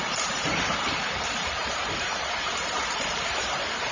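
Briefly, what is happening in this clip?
Two dogs play-wrestling on a wooden floor: scattered claw clicks, bumps and scuffling.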